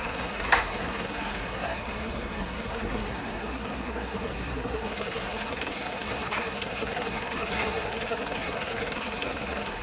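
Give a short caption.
Fire truck engine idling steadily.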